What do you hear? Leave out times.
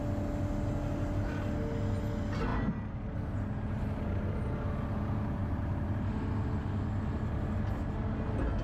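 ASV RT-40 tracked skid steer's diesel engine running steadily, heard from inside the cab, with a few sharp clanks and knocks as the machine works.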